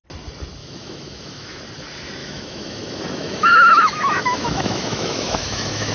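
A steady rushing hiss of wind and outdoor noise on the microphone, slowly growing louder, broken about three and a half seconds in by a short, loud, high wavering yelp.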